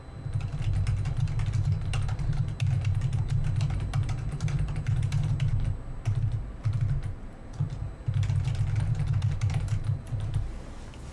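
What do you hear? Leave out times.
Typing on a computer keyboard in quick runs of keystrokes, broken by a few short pauses.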